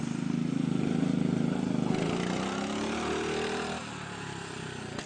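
Small engine of a home-made motorised bathtub, built from an old go-kart and scooter, running under way. About one and a half seconds in it revs up, the pitch climbing, then drops back to a lower steady run about three and a half seconds in. A short knock near the end.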